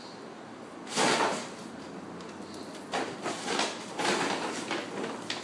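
Paper shopping bag rustling and crinkling in several short bursts as a cat scrambles at it and into it; the first burst, about a second in, is the loudest.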